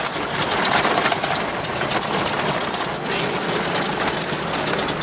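Vehicle driving on a rough sandy track, heard from inside the cabin: steady engine and tyre noise with rattling as it jolts over the uneven surface, and a short cluster of knocks about a second in.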